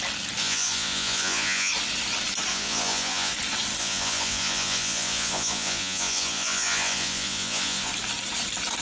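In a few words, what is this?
frying food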